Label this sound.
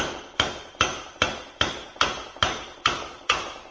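hammer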